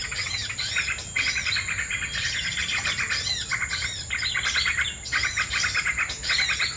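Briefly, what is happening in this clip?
Small songbirds chirping and twittering rapidly in a dense, unbroken stream of overlapping high notes, over a steady thin high whine.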